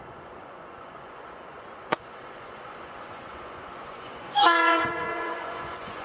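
Horn of an approaching Metro-North electric multiple-unit commuter train: one blast of a few notes sounded together, loudest at its start and fading over about a second, near the end. Under it is the steady low rumble of the oncoming train, with a single sharp click about one and a half seconds in.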